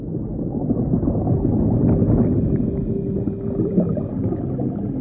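Low, churning underwater-style rumble with faint held low tones beneath it; the tone drops lower about four and a half seconds in.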